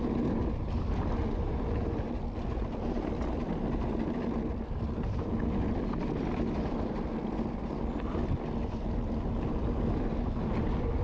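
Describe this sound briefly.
Mountain bike running fast down a dry dirt trail: steady rush of wind on the camera microphone over the rumble of tyres on the packed dirt and gravel, with scattered knocks and rattles from the bike over bumps.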